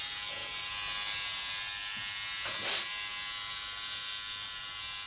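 Electric tattoo machine buzzing steadily as the artist tattoos skin: a thin, high, even buzz with many overtones.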